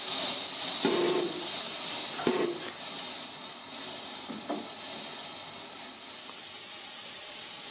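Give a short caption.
Coal-fired gauge 1 live-steam model locomotive hissing steam as a valve lever in the cab is opened.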